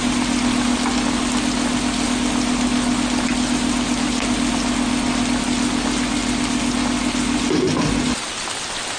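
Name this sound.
rooster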